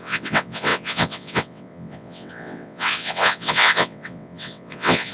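Trading-card pack wrappers crinkling and tearing as packs are opened and the cards pulled out. The crinkling comes in three bursts, with a quiet stretch of about a second near the middle.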